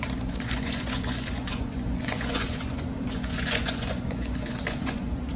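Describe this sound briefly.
Trading-card pack foil crinkling and cards rustling as a Donruss Optic basketball pack is torn open and handled.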